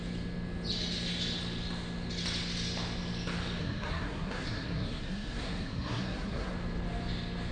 太麻里火車站, Taitung County - In the station hall
In the station hall, birds sound, Footsteps
31 March 2018, 10:28